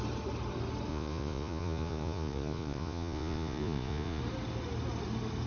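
Combine harvester running steadily with a constant low hum from its engine and machinery, with the grain unloading auger emptying the grain tank.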